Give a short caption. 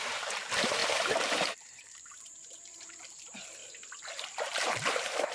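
Shallow, muddy pond water splashing and sloshing as hands grope through it and legs wade while catching fish by hand. The splashing comes in irregular bursts.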